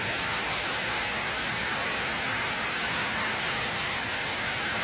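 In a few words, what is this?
mask machine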